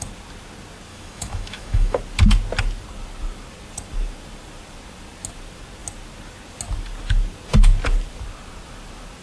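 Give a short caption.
Scattered clicks of a computer mouse and keyboard keys.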